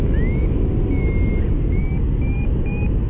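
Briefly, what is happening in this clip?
Paragliding variometer beeping, a string of short tones.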